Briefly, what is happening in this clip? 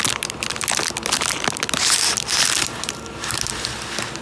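Clear plastic packaging full of small bags of diamond-painting resin drills crinkling and rustling as it is handled, in irregular bursts of crackle with quieter gaps between.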